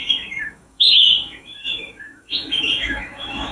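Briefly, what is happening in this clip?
Red-whiskered bulbul, a caged decoy bird, singing.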